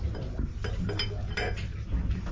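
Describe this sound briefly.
Repeated metallic clinks and knocks over the steady low rumble of a running boat engine.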